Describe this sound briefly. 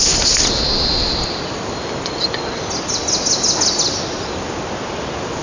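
Birds chirping.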